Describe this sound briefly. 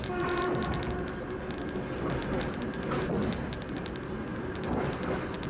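Suburban passenger train running at speed, heard from inside the car: a steady rumble of wheels on the rails, with knocks now and then as the wheels pass rail joints.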